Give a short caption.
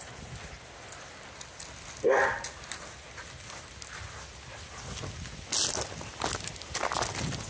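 Dogs barking in short single barks.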